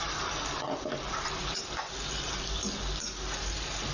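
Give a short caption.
Chunks of cut brinjal being tipped into a pot of simmering tomato-potato curry and stirred in, over a steady sizzle from the pot. A spatula clicks and knocks against the pot a few times.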